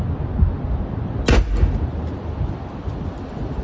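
A single shot from a T4E CO2-powered .68-calibre less-lethal pistol about one and a half seconds in: one sharp crack with a brief ring after it.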